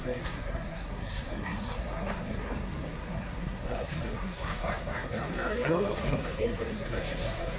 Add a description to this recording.
Sitting inside a convenience store, Binaural recordings, Zoom H6+ Soundman OKM II